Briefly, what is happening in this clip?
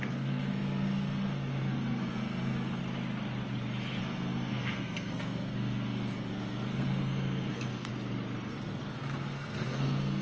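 Engine of a home-built Toyota off-roader on GAZ-66 axles running steadily.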